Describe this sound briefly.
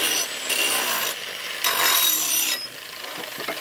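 Hand-held electric angle grinder with an abrasive disc grinding a steel axe head, the motor's whine wavering in pitch as the disc bears on the metal.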